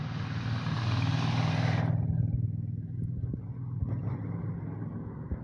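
Car driving past on the street: tyre hiss and engine noise build over the first two seconds, the hiss cuts off suddenly, and the low engine hum fades away. A single sharp click near the end.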